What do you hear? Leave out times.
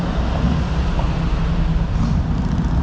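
Street traffic: car engines running steadily as vehicles pass through a city intersection.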